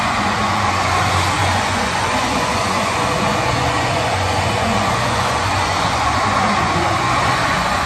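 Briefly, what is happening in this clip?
Small handheld hair dryer running steadily, blowing air onto a wig at the hairline.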